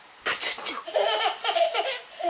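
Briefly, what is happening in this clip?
A nine-month-old baby laughing in two bouts of short, breathy bursts.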